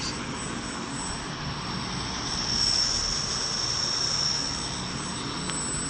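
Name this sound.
electric motor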